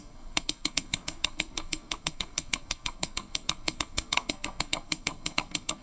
computer mouse clicking
office, mouse, clicking